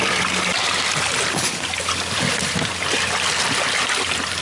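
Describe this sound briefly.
Water trickling and splashing steadily at a small boat, over a faint steady low hum.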